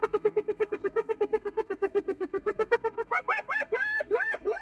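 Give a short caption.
Spotted hyena giggling, its 'laugh'.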